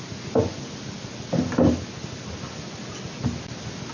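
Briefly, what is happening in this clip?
Dull knocks of heavy resin statue arms being handled and set down on a hard surface.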